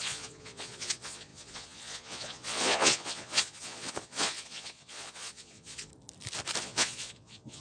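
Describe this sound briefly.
Irregular rustling and crackling handling noise as the phone is picked up and moved about in the grass, with fingers and grass rubbing close against its microphone.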